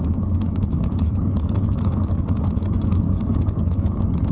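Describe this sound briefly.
Steady low rumble of wind buffeting the microphone and mountain bike tyres rolling over a gravel dirt road.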